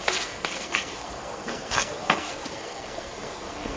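Scattered light knocks, about half a dozen, as ciabatta dough is cut into pieces and handled on a floured stainless steel work table.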